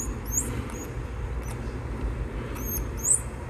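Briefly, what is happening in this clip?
Nestling finch chicks giving thin, high-pitched begging calls as they are hand-fed.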